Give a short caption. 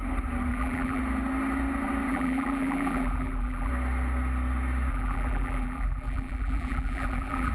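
Jet boat running at speed, its engine a loud steady drone over the rush of wake water and wind.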